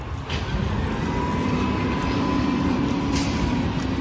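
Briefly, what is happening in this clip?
Diesel engine of a Peterbilt 567 rear-loader garbage truck running at the curb.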